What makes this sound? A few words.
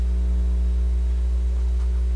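camera shutter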